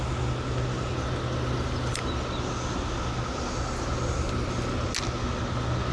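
Steady low engine drone, with a faint even cicada chorus held at one pitch above it. Two sharp clicks come about three seconds apart.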